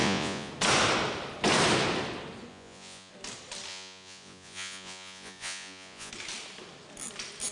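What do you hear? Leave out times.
Armed drill team working their drill rifles: sharp slaps of hands on rifles and thuds of rifle butts and boots on the gym floor in a quick rhythm, with the hall ringing after each hit.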